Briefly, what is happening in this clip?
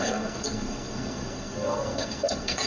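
Metal spoon scraping and clinking against the inside of an aluminium pressure cooker, stirring onions as they fry brown in oil. The spoon knocks against the pot in an uneven string of sharp clicks.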